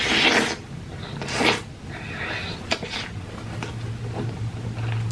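Eating sounds of a person chewing a big mouthful of naan bread with curry, in a few short wet bursts of chewing and smacking. A low steady hum comes in during the second half, from about three seconds in.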